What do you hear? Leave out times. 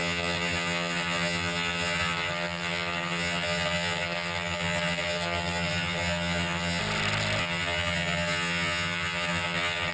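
Honda RC51's V-twin engine running at road speed under heavy wind rush on the microphone.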